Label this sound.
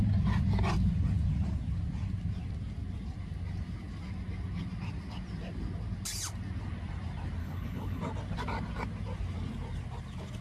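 rumble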